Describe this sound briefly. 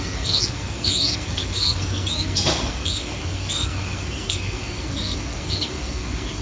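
Yellow-vented bulbul nestlings begging for food with a run of thin, high cheeps.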